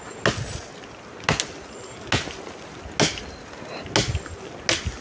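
Footsteps on a forest floor of dry sticks and leaf litter, each step a sharp crack, about one a second, six in all.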